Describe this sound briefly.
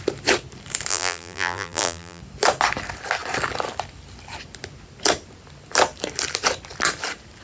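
Slime being squeezed, stretched and pressed by hand, giving clusters of irregular sharp crackles and pops.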